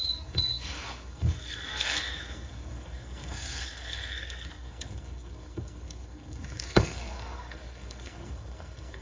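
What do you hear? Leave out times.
Kitchen work sounds.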